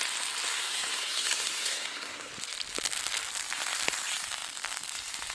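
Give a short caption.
Food landing in a hot, oiled pan over a campfire.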